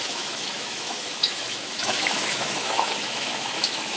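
Bathtub tap running, filling a large plastic bucket with water: a steady, even rush of water with a few faint ticks.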